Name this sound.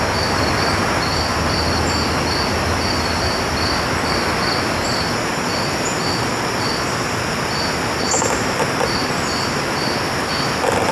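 insects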